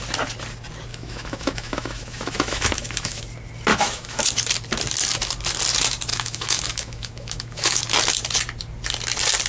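Foil card-pack wrapper crinkling in the hands and being torn open: irregular crackles, with a sharp snap about three and a half seconds in and a denser spell of crinkling near the end. A steady low hum runs underneath.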